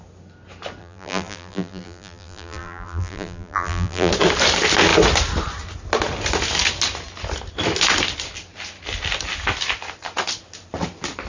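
Footsteps crunching over rubble and scrap, with scattered knocks and scuffs; the loudest crunching comes about halfway through.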